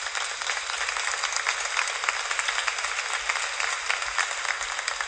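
Audience applauding, a dense, steady clapping of many hands after a cabaret number.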